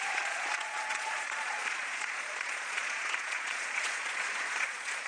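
Audience applauding steadily, with a drawn-out cheer rising over the clapping in the first couple of seconds; the applause dies away near the end.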